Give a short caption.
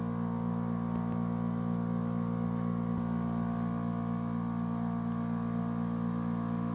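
Dri-Eaz LGR Revolution dehumidifier running with a steady mechanical hum, while it shows an ER6 'contact service center' fault.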